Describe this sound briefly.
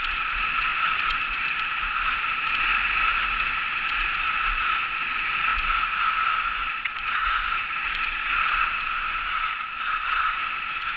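Skis running steadily over groomed piste snow with air rushing past the skier: a continuous hiss that swells and eases a little with the turns.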